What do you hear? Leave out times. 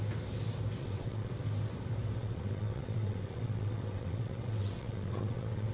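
Steady low hum of a room's background noise.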